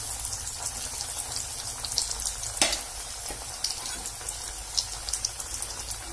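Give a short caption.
Breadcrumb-coated banana cutlets deep-frying in hot oil as they are added one by one: a steady sizzle full of fine crackling.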